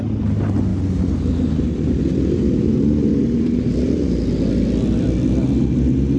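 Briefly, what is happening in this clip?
Kawasaki Z800 inline-four motorcycle engine accelerating hard through the gears.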